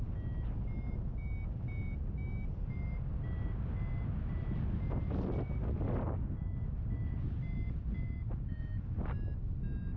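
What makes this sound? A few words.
variometer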